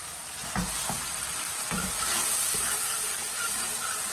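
Onion-tomato masala sizzling in oil while it is stirred, with a few sharp knocks of the stirring utensil against the cooking vessel in the first two seconds.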